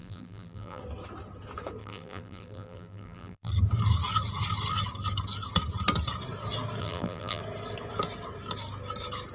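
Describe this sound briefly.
Saucepan and metal spoon clinking and knocking as instant noodle soup is poured from the pan into a bowl.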